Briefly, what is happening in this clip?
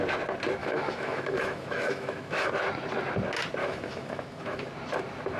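Leather and hand tools being worked on a workbench: irregular clusters of small taps, clicks and scrapes, over a faint steady hum.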